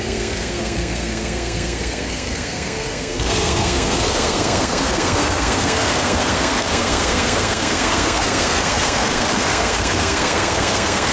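Stream water rushing and splashing over rocks down a small rocky cascade, a loud steady rush that starts suddenly about three seconds in, after a quieter steady outdoor hiss.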